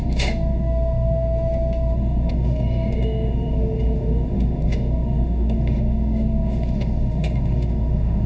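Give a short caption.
A chef's knife and hands working a mushroom clump off its plastic-wrapped grow block on a wooden cutting board: scattered clicks and knocks.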